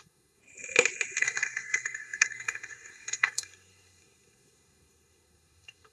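Vape atomizer with parallel Clapton coils at 0.26 ohm, fired at 105 watts: e-liquid sizzling and crackling on the hot coils with a hiss of drawn air, starting about half a second in and lasting about three seconds.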